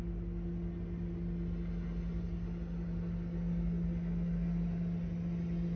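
A steady, low mechanical hum at one unchanging pitch over a low rumble, like a motor or engine running without change.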